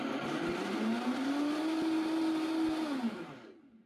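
Vitamix blender motor running at high speed, puréeing hot turkey drippings and a roasted potato into gravy. Its pitch climbs over the first two seconds and holds. It drops about three seconds in as the blender is switched off, and the sound dies away.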